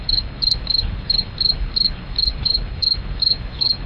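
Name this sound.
cricket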